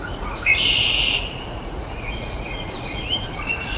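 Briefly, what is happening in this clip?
Several songbirds singing in a dawn-chorus-like mix, short varied phrases overlapping one another over a faint steady background hiss.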